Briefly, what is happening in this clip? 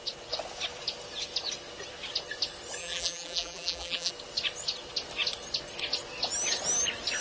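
Wild birds calling.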